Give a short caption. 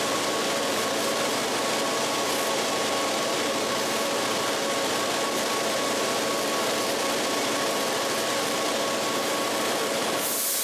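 Diesel locomotive engine running steadily with a constant hum, mixed with wheel and rail noise, heard from the walkway of the moving locomotive. Three brief hisses cut in.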